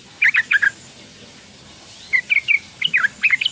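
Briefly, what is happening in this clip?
Yellow-vented bulbul, a young female, calling in rapid runs of short chattering notes.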